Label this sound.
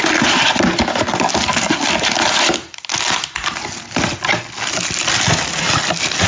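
plastic wrap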